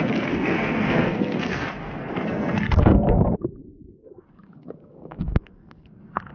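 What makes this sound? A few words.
ocean surf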